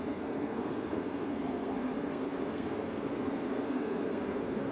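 Steady rushing cockpit noise of a jet airliner on short final approach, holding an even level throughout.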